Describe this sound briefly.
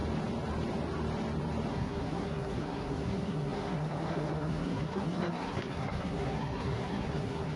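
Engine-driven grinding mill for wet spices such as galangal, running steadily under load, with a couple of short knocks as pieces go through the grinding chamber.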